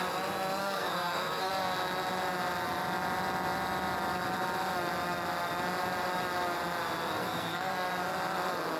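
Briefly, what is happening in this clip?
Quanum Nova quadcopter's motors and propellers whining in flight, heard close up from its onboard camera. The pitch wavers up and down as the motors speed up and slow to hold the craft.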